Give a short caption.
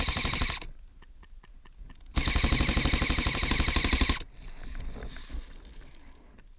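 Airsoft electric gun firing two long full-auto bursts.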